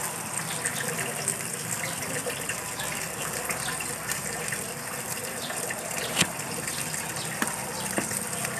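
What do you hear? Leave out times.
Catfish sizzling in a wire grill basket over glowing charcoal: a steady hiss.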